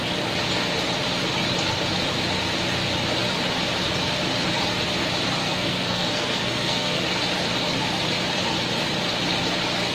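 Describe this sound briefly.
A steady machine hum with a constant hiss over it, unchanging throughout.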